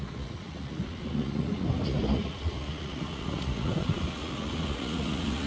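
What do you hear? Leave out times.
Road traffic.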